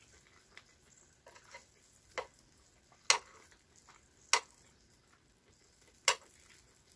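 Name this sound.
frying food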